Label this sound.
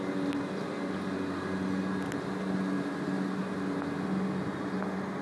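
machine drone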